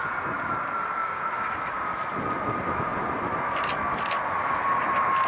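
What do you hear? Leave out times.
Jet airliner's engines whining on the runway, the whine dropping steadily in pitch as the engines spool down, over a low jet rumble.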